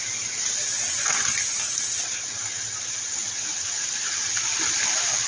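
Steady hiss of wind, with two sharp clicks about a second in and a fainter click shortly after.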